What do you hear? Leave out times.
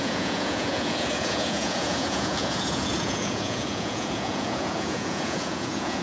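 Freight cars of a Union Pacific train rolling past close by: a steady rumble and clatter of steel wheels on the rails, with thin wheel squeal coming and going at times.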